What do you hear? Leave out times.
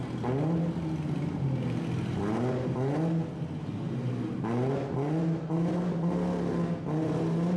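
Demolition-derby cars' six-cylinder engines revving up and down.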